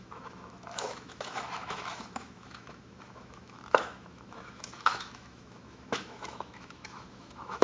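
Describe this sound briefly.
Cardboard box and packaging rustling and crinkling as a toy playset is unpacked by hand, with scattered sharp clicks and knocks of pieces being handled.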